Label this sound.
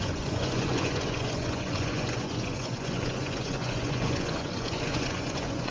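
engine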